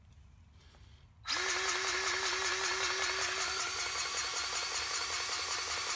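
DEWALT 20V Max cordless grease gun (DCGG571M1) running, its electric pump motor forcing grease into a tractor's grease fitting. It starts about one and a half seconds in as a loud, steady whine.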